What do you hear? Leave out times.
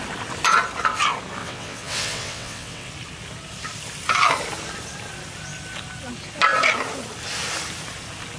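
A long metal utensil stirring green vegetable stems into a large steaming wok of fish soup over a wood fire, with a steady sizzling hiss.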